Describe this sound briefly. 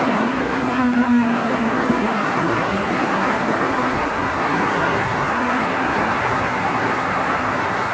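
Montreal Metro Azur (MPM-10) rubber-tyred train entering the station, a loud steady rumble of its running gear. Its motor whine falls in pitch as the train brakes to a stop.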